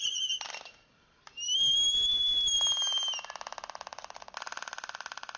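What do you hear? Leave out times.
Laysan albatrosses in courtship display: a wavering high whistled call.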